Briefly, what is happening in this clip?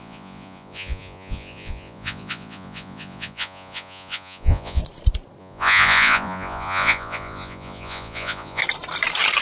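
Close-up handling of small plastic lipstick-tube parts.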